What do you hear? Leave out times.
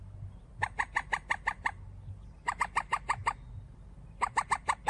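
Common moorhen calls, as played from a trapping lure recording.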